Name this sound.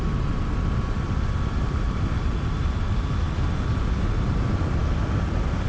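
motorcycle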